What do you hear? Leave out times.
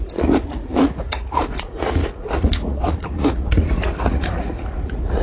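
Close-up mouth sounds of a man eating pork curry and rice by hand: wet chewing, biting and lip smacking, with many short sharp clicks.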